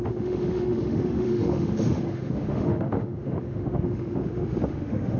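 Motorcycle engine running under way, with a steady engine note over rough wind buffeting on the microphone.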